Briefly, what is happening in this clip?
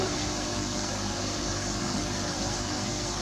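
Steady hum and hiss of running aquarium equipment.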